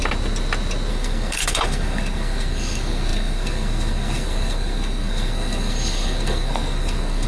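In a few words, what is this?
car interior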